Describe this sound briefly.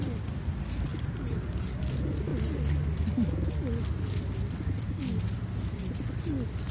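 A flock of feral pigeons cooing, many short low coos overlapping throughout, over a steady low background rumble and scattered faint ticks.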